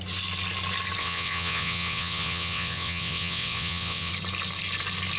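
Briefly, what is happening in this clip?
Sliced onions dropped into hot oil in a pressure cooker, sizzling.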